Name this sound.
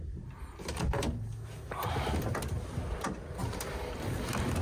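truck engine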